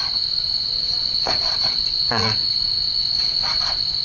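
Crickets trilling steadily in one high continuous note, with a few soft knocks of a cleaver cutting pork on a wooden chopping board.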